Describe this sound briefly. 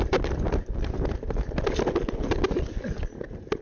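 Fast running footsteps with the body-worn camera jolting and rattling at each stride, over heavy wind buffeting on the microphone, during a foot chase.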